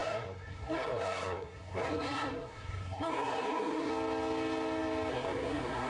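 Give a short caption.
Diesel freight locomotive's multi-tone air horn sounding the grade-crossing signal: a long blast, two short ones.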